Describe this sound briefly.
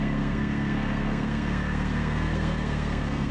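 ATV engine running under way, its pitch rising and falling as the throttle opens and eases.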